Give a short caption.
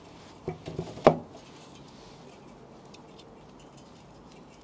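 Fan blade of an air-conditioning outdoor unit knocking and clicking as it is handled and fitted onto the fan motor shaft.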